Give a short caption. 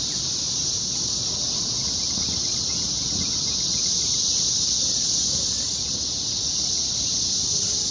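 Dense chorus of 17-year periodical cicadas: a pretty loud, steady, high-pitched droning shrill that swells and eases slowly a few times.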